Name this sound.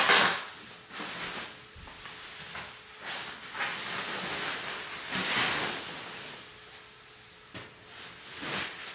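plastic sheet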